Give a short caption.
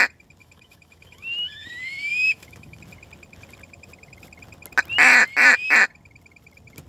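Duck calls blown in a marsh blind.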